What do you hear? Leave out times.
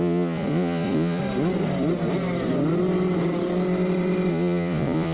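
Several 85cc motocross dirt bike engines revving at the starting gate, their pitches rising and falling against each other.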